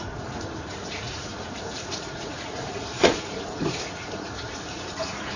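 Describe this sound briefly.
Kitchen tap running into a stainless-steel sink while a pan and kitchenware are washed.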